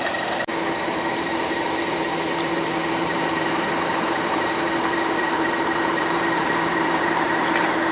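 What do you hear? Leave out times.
Diesel locomotive engine idling: a steady hum with a held low tone and fainter higher tones.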